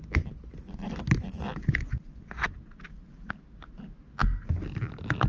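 2004 Honda Civic driver's seat belt buckle being handled as its plastic cover is pushed back on over the buckle switch: a string of sharp plastic clicks and snaps with scraping in between, the loudest snap about three-quarters of the way through.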